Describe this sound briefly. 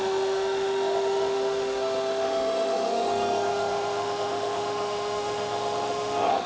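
Electric pressure washer motor starting with a rising whine and running steadily under a hiss of water spray.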